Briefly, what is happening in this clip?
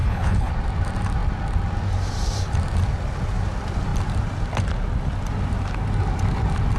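Steady low rumble of wind buffeting and road vibration on a camera riding on a moving bicycle, with a faint steady whine and scattered sharp clicks and rattles from bumps in the road surface.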